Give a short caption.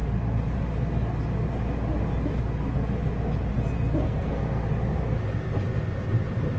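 Seibu Laview limited express train running, heard from inside the passenger cabin.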